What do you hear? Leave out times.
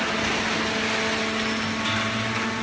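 Fully automatic horizontal cardboard baler running: a steady mechanical noise with several hum tones on top, from its hydraulic power unit and motors.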